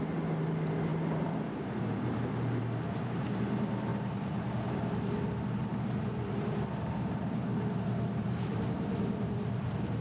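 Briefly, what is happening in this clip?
Twin V-16 Detroit Diesel two-stroke engines of a converted torpedo-retriever boat running with a steady low drone as the boat moves slowly under way.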